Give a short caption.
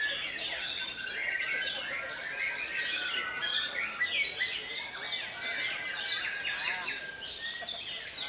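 White-rumped shamas singing, several birds at once, their rapid whistled phrases and chirps overlapping into a dense, continuous chorus.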